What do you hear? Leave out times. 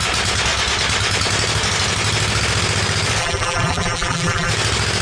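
Single-cylinder Bernard W39 engine of a 1958 Staub PPU, fitted with a new piston. It sits stopped with a few faint clicks.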